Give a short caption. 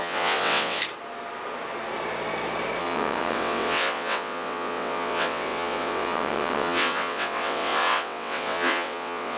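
Cat 225 excavator's diesel engine running steadily under hydraulic load while its bucket works a car tire off its steel rim.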